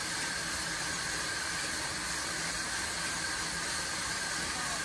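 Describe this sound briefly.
Horizontal band sawmill running steadily, its blade cutting through a log on the carriage, a constant whine over a steady hiss.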